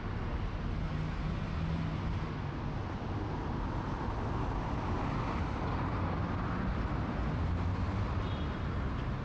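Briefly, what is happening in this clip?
Street traffic: a steady rumble of cars and motor scooters.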